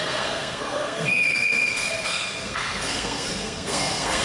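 Referee's whistle blown once in a steady blast of about a second and a half, over the murmur of voices in an arena hall. A sharp knock near the end.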